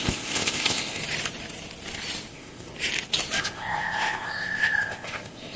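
A rooster crowing once: a single held call about a second and a half long, starting a little past the middle, over scattered rustling and small clicks.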